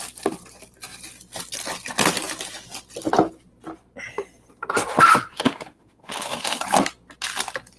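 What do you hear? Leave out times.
Plastic shrink wrap and a foil trading-card pack being torn open and crinkled by hand, in a run of short rips and rustles.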